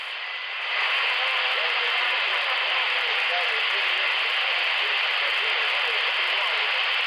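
CB radio receiver's speaker giving out a steady hiss of band noise that gets sharply louder about a second in, with a faint, barely readable voice buried under it: a weak distant station heard right at the noise level.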